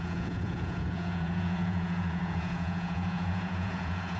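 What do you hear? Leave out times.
Farm tractor's diesel engine running steadily under load, driving front and rear disc mowers through grass: a constant deep hum over an even mechanical noise.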